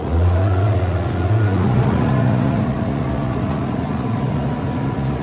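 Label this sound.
outboard motor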